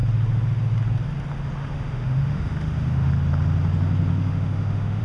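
A low, steady engine drone that starts abruptly and holds, its pitch shifting slightly partway through.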